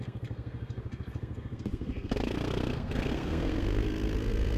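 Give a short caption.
Quad (ATV) engine running at low revs with a fast, even chugging pulse.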